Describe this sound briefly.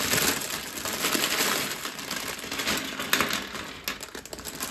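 LEGO pieces being handled: small hard plastic parts clattering and clicking, with rustling like a plastic parts bag.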